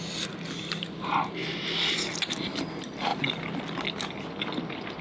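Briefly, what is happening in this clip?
Close-miked mouth sounds of two people biting and chewing sauce-covered takoyaki.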